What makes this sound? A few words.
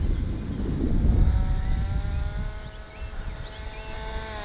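RC aircraft motor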